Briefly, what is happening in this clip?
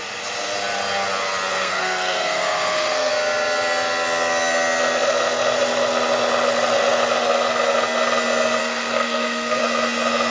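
Angle grinder with a cut-off disc cutting scrap steel.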